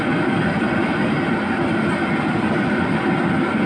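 Commercial wok range running: the open gas burner and the kitchen ventilation make a steady, loud rushing noise.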